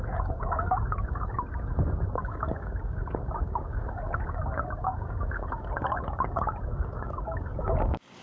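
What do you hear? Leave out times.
Shallow river current rushing and gurgling over stones.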